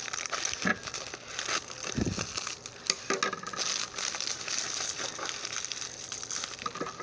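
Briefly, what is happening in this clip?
Plastic packaging and a mailer envelope crinkling and rustling as fingers handle them.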